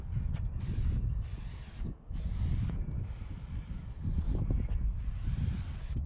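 Aerosol spray paint can spraying in a series of bursts against a wall, short taps and longer strokes, the longest lasting about a second and a half. A steady low rumble runs underneath.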